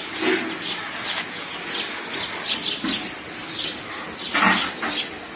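House sparrows chirping: a run of short, repeated chirps, with two louder calls about half a second in and near the end.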